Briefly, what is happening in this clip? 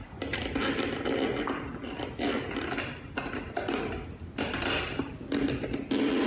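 Parts of a fingerprint door lock being handled and fitted into a door panel: irregular knocks, clicks and rubbing of metal and plastic against the panel.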